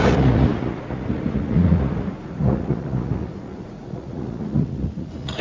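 Rolling thunder with rain, a low rumble that swells and fades; a brief clatter near the end.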